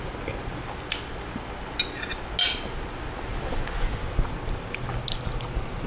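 A metal fork clinking against a plate a few times. The loudest, ringing clink comes about two and a half seconds in.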